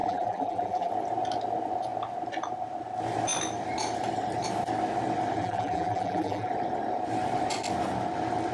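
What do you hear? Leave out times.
Minced mutton keema cooking in a pan, a steady hiss of simmering over a constant hum, with a few sharp clicks of a spatula against the pan.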